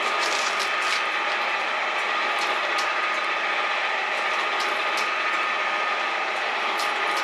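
Metal shaper running and cutting into a conveyor drive roller: a steady mechanical clatter with a thin high whine, broken by scattered sharp clicks.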